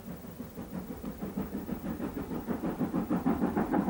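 Steam locomotive exhaust beats in a quick, even rhythm of several chuffs a second, growing steadily louder.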